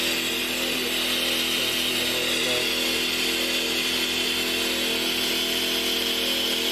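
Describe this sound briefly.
Compressed-air vacuum brake bleeder running and hissing loudly as it sucks hydraulic oil out of a forklift's hydraulic pickup hose, over a steady hum.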